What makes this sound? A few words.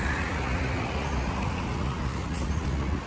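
road traffic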